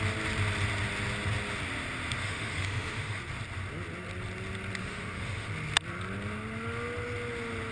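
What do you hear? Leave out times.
Snowmobile engine running at speed, its pitch dipping and climbing again several times, over a steady rush of wind.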